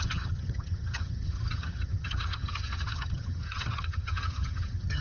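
Seawater splashing and dripping in short, irregular bursts as a fishing net is hauled by hand up over the side of an outrigger boat, over a steady low rumble.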